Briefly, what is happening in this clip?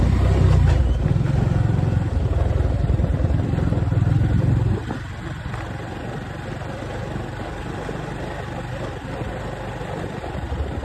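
A motorcycle running on the move.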